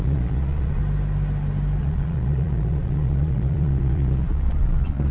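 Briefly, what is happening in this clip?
Honda Civic K24 four-cylinder with an aftermarket downpipe and exhaust, heard loud from inside the cabin while driving. Its note rises slowly under light throttle.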